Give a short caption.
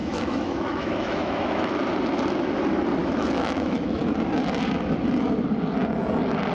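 Sukhoi Su-30MKM fighter's twin AL-31FP turbofan jet engines running loud and continuous through aerobatic manoeuvres. The tone sweeps up and down again and again as the jet moves about overhead.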